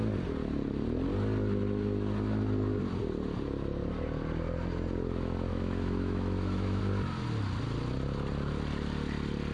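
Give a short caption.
Honda Big Red's air-cooled engine running hard under load while churning through deep mud.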